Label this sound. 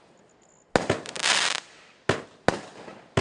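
fireworks cake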